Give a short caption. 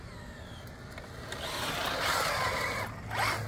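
Traxxas Ford Raptor-R RC truck's brushless electric motor whining up and down in pitch as it accelerates and slides on wet asphalt, with tyre hiss.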